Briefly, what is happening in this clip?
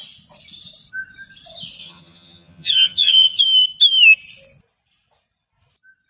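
Wergan Jawa (Javan fulvetta) calling: four loud, harsh, buzzy chatters, with two runs of quick, high, down-slurred whistled notes between them and short silences in between.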